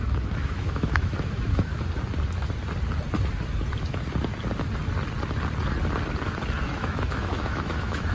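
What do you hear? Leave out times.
Steady rain falling, with many sharp individual drop hits standing out from the hiss.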